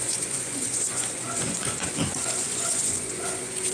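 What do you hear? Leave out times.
Plastic bubble wrap crinkling and crackling as it is handled around a small boxed gadget, with many small irregular clicks.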